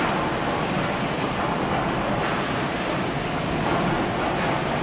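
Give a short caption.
Bottle shrink-sleeve labeling line with its hot-air heat-shrink tunnel running: a steady machine hiss and hum.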